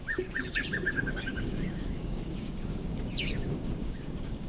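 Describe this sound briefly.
Wild birds calling over low outdoor ambience: scattered short high chirps and two brief trills.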